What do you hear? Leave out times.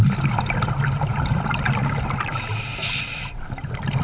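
Moving water sloshing and gurgling over a steady low rumble, with a short hissing splash now and then.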